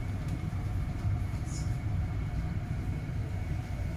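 Steady low mechanical rumble with a faint steady hum over it.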